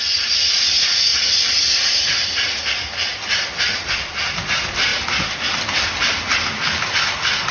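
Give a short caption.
Model railway passenger train passing.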